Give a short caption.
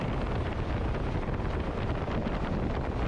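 Steady loud rush of wind and engine noise through the open door of a skydiving aircraft in flight, with wind buffeting the microphone.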